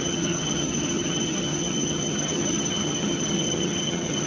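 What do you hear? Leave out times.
Steady jet turbine whine on an airport ramp: several high-pitched tones held over a constant rumble.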